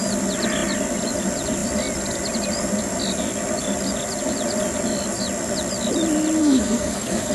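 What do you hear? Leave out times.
Chorus of male black grouse bubbling (rookooing) at a lek: a continuous low, warbling cooing from several birds at once.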